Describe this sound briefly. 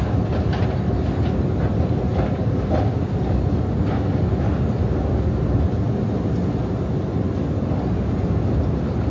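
Long deep-station escalator running while being ridden: a steady low rumble of the moving steps and drive machinery, with a few faint clicks.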